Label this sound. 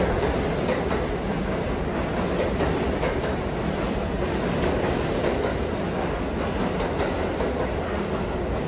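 subway train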